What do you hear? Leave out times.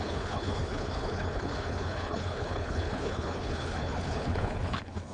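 F/A-18F Super Hornet's twin jet engines running, heard from inside the cockpit over the rush of air, with a faint high whine.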